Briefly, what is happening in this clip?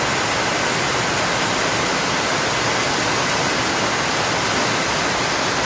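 Heavy rain pouring down steadily, a dense even hiss.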